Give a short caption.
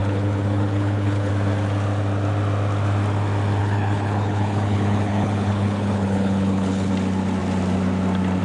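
NOE forestry tractor's diesel engine running steadily under load as the machine drives along a forest track.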